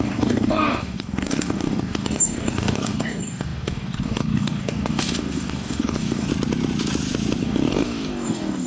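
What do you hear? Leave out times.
Trials motorcycle engine running, with short throttle blips that rise and fall in pitch.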